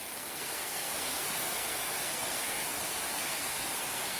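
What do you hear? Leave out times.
Waterfall cascading over rock steps.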